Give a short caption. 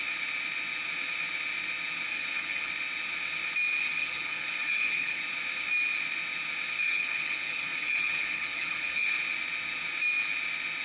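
Digitrax sound decoder in an HO-scale Athearn SD40-2, playing an EMD SD45 sound file through its small speaker. The diesel prime mover idles steadily throughout.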